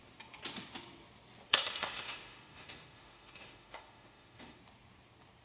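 A few soft clicks and rustles in a quiet hall, the loudest a short cluster about one and a half seconds in, then only faint ticks.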